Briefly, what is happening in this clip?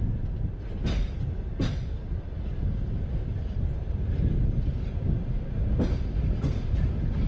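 Passenger-train compartment car running along the line: a steady rumble of wheels on rails.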